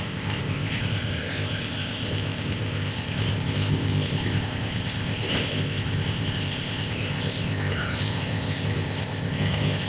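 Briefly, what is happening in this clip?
Diesel tractor engine running steadily under load while pulling a rotavator through dry soil.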